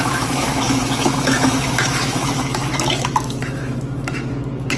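Kitchen tap left running into a stainless steel sink, a steady rush of water that dies down about three and a half seconds in, with a few faint clicks after.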